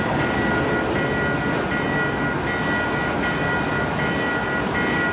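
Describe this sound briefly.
Freight train's boxcars rolling past: steady wheel and rail noise with clatter over the crossing, under the continuous ringing of the crossing-signal bell.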